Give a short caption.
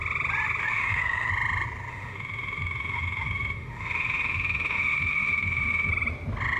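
A chorus of tree frogs calling at night.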